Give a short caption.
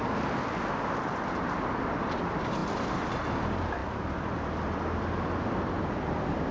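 Demolition excavator running with its hydraulic crusher jaws working on a brick building.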